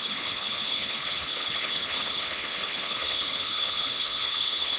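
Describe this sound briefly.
Large sawmill band saw running and cutting through mahogany timber.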